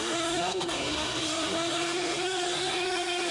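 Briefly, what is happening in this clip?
A sport bike's engine is revved hard during a burnout, its pitch rising and falling again and again while the rear tyre spins.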